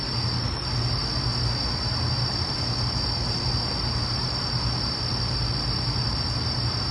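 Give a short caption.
Crickets chirping in a continuous night chorus, one steady high trill that doesn't change, over a faint steady low hum.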